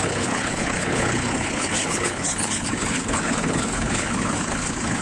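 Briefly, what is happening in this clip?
Mahindra 575 DI tractor's four-cylinder, 2730 cc diesel engine running steadily as the tractor is driven along.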